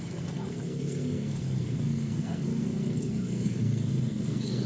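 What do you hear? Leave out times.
A steady low mechanical rumble, like a running engine, under people talking in the background.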